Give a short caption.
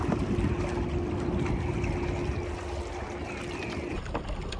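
Wind on the microphone and small waves lapping against breakwater rocks.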